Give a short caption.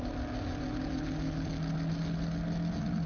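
Yamaha sport motorcycle's engine running at steady revs, with wind rush on the camera microphone.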